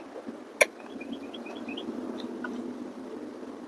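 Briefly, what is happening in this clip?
Close-up eating sounds of rice noodles with soup eaten by hand: scattered sharp lip smacks and mouth clicks while chewing.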